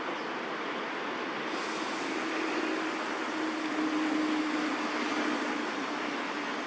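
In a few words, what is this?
traffic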